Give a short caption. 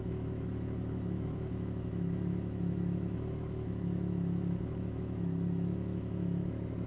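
2022 Triumph Street Triple RS's three-cylinder engine idling through an aftermarket steel cutback exhaust, mostly steady with a few slight swells. It is at a raised cold idle of about 1,500 rpm, freshly started after an ECU reflash and still settling into its new fuel map.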